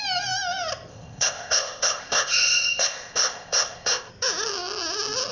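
Indian ringneck parakeet calling: a long wavering call, then a quick run of short sharp squawks with a brief clear whistle among them, and another wavering call near the end.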